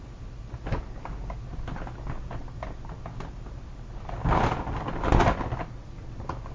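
A Doritos chip bag crinkling and rustling as it is lifted and tipped up, loudest in two bursts about halfway through, with scattered small crackles before them.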